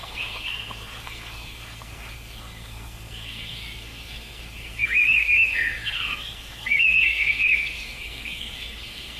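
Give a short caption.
A songbird singing.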